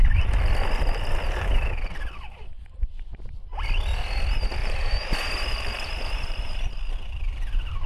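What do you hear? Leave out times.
Kyosho Lazer Alpha electric RC buggy's motor and gear drivetrain whining, the pitch rising and falling with the throttle and cutting out briefly several times, over a low rumble. It is very noisy: the owner traces the worsening noise off-road to a loose pin and a gearbox pulling apart.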